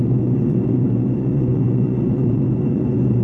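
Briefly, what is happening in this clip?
Fokker 70's rear-mounted Rolls-Royce Tay turbofan heard from a cabin seat beside it, running steadily in the climb. The sound is a constant low drone with a thin high whine held on top.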